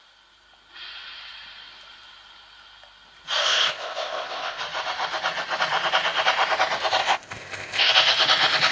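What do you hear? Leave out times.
Model steam train running past.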